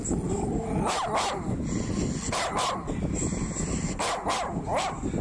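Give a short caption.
Miniature pinscher barking: about eleven sharp, short barks, mostly in quick pairs.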